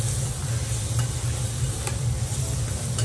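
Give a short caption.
Food sizzling on a teppanyaki steel griddle.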